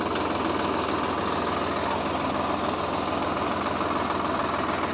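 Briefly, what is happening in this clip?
Swaraj 742 XT tractor's three-cylinder diesel engine running steadily as the tractor drives along.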